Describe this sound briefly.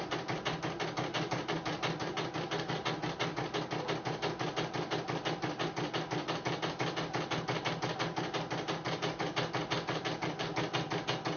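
CNY computerized embroidery machine stitching: the needle runs in a rapid, even rattle of strokes while the embroidery arm moves the hoop.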